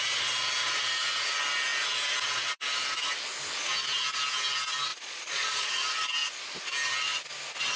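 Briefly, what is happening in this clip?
Angle grinder with an abrasive disc grinding out an old, incompletely penetrated weld seam on an aluminum tank, running steadily against the metal.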